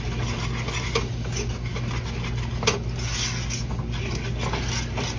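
Wire whisk stirring thick, cheesy yellow corn grits in a metal saucepan, scraping and rubbing against the pot, with a couple of sharp clicks where the whisk taps the pan. A steady low hum runs underneath.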